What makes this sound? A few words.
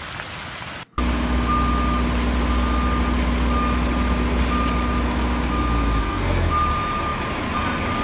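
reversing alarm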